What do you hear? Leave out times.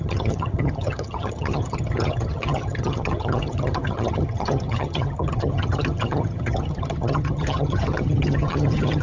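Water splashing and lapping along the hull of a small wooden sailing dinghy under way, mixed with wind buffeting the microphone.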